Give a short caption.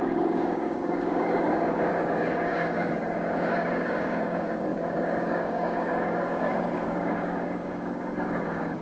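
Steady engine drone of military landing craft and amphibious vehicles working through the surf.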